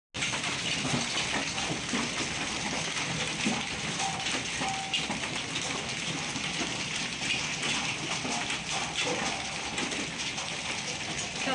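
Hailstorm: hailstones and rain falling and striking a paved courtyard floor and the objects around it, a dense, steady clatter of many small hits.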